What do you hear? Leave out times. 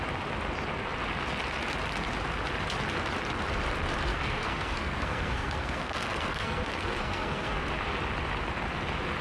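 Steady rain-like rushing noise with a few sharp ticks, the masking background track that hides the quiet affirmations of a subliminal recording.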